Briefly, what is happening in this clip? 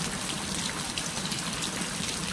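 Rainwater falling from the eaves onto concrete ground: a steady, dense patter of many small drop impacts.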